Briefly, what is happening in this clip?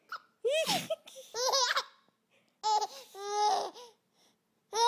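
Toddler laughing in high-pitched peals, several bursts in a row.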